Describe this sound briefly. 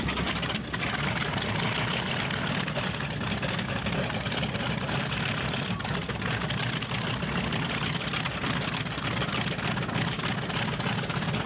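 B-25 Mitchell's Wright R-2600 radial engine running steadily on the ground just after start-up, a loud, even, rapid pulsing engine note.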